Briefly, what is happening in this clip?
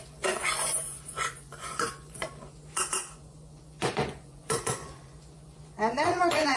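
Scattered clinks and knocks of kitchen dishes and utensils being handled, about half a dozen sharp ones, over a steady low hum.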